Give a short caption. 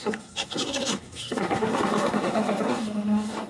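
Wood on wood: a wooden marking gauge and timber blanks scraped and rubbed across a wooden workbench in a run of short strokes.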